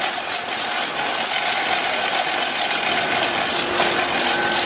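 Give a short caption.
Steady noise of running plant machinery: an even hiss and hum with a few faint steady tones.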